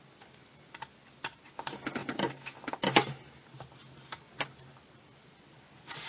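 Light plastic clicks and taps as a DC Multiverse Superman action figure is handled and its feet are set down on a wooden desk, in scattered bunches, with a brief rustle near the end.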